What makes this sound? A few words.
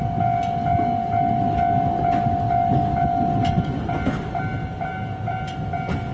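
crossing bell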